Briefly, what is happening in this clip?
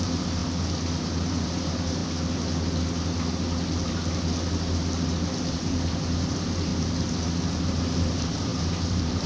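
Steady rain falling and splashing on a tiled rooftop terrace, an even hiss that does not let up, with a steady low hum underneath.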